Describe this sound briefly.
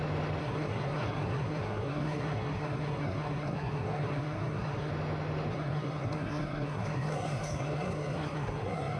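MÁV class M41 diesel-hydraulic locomotive's V12 diesel engine running steadily, a deep even drone with a rumbling undertone.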